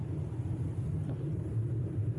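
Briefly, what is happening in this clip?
Steady low rumble of a bicycle ride from a bike-mounted camera: wind on the microphone and road noise, with car traffic on the road.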